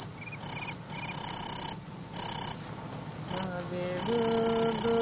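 Crickets trilling in on-and-off stretches, each lasting about half a second to a second. From about three and a half seconds in, a steady held pitched note joins them.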